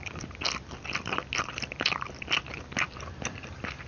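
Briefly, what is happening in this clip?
A person chewing a mouthful of spicy rabokki (rice cakes and ramen noodles) close to the microphone.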